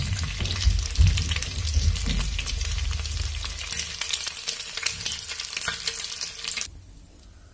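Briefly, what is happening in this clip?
Potatoes and fenugreek leaves frying in oil in a kadai: a steady sizzle.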